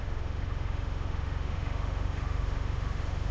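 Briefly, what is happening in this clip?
Steady rush of flowing stream water.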